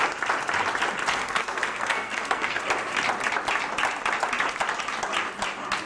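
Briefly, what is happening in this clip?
Crowd applauding: many hands clapping steadily.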